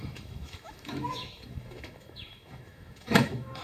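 Birds calling faintly in the background, with one short, loud sound about three seconds in.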